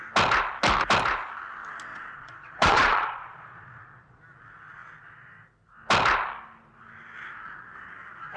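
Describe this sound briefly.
Shots from TOZ-8 .22 small-bore rifles fired by several shooters lying prone, about a dozen in all, some alone and some in quick runs of two or three, each ringing out with an echo off the range's walls.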